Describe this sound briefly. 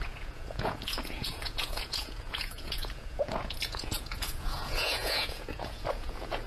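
Close-up wet chewing and biting of soft, gelatinous braised pork-skin roll soaked in chili oil: a steady run of sticky, moist mouth clicks and smacks.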